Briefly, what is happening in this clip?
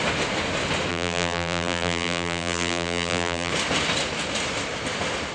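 Loaded freight wagons of a diesel-hauled train rolling past, their wheels clattering over rail joints and pointwork with occasional wheel squeal.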